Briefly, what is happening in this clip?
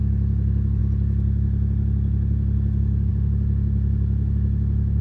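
Mitsubishi 3000GT VR4's twin-turbo V6 idling steadily, heard from inside the cabin. It is a cold fast idle at about 1,400 rpm, just after a cold start.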